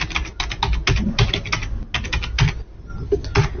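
Computer keyboard being typed, a quick irregular run of keystrokes, then a short pause about three seconds in and one last key press.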